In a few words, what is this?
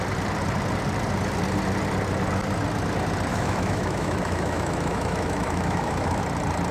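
tractor engine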